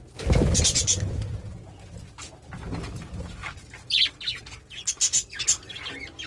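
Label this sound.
budgie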